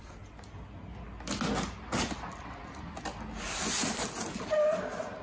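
A cardboard box being handled and its lid flap opened on a wooden table: a few dull knocks and some rustling, with a sharper knock about four and a half seconds in.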